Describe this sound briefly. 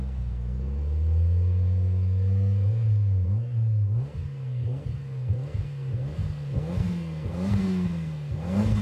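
Toyota Celica GT-FOUR (ST205) 3S-GTE turbocharged 2.0-litre four-cylinder revved through a SARD metal sports catalyst and Fujitsubo Super Ti Hybrid titanium-tipped muffler.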